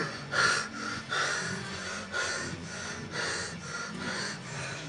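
A man breathing heavily and fast, rasping breaths repeating at about two a second.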